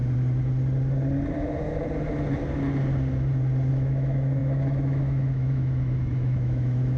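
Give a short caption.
Motorcycle engine running under load on an uphill climb, its pitch rising and falling with throttle and gear changes.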